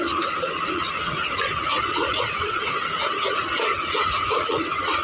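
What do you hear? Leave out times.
Irregular light clicks and taps of a steel spoon and ginger pieces in a steel bowl as powder is shaken in and mixed, over a steady background hum.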